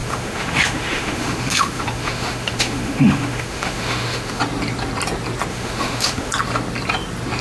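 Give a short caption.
A person biting into and chewing battered fried seafood, with many short, sharp crunchy clicks scattered throughout.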